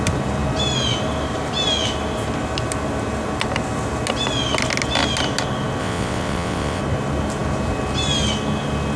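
A bird calling outdoors: short, high, downward-sliding calls, a few times, over a steady low hum. A handful of sharp clicks or taps cluster around the middle.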